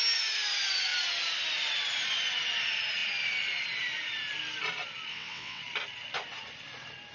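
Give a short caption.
Hand-held angle grinder cutting porcelain tile: a steady high motor whine with the gritty noise of the disc biting into the tile.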